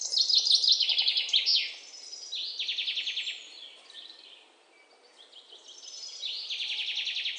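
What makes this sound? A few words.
baby bird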